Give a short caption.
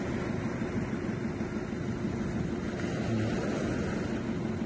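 Sea waves breaking and washing over a pebble shore in rough surf, with wind on the microphone and a steady low engine hum from the tractor and boat out in the shallows.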